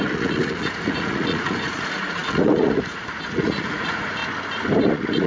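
Kubota DC70 combine harvester running while it cuts rice: a steady diesel engine and threshing drone with a faint regular ticking. Uneven low surges rise and fall, the strongest about two and a half and four and a half seconds in.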